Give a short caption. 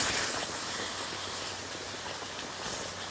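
Water boiling and hissing around fire-heated rocks dropped into a bark container, the rocks' heat bringing it to the boil. Stick tongs shift the rocks.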